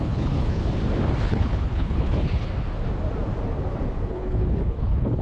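Wind buffeting the microphone over surf washing in and out among the concrete tetrapods of a breakwater, a steady, rumbling noise.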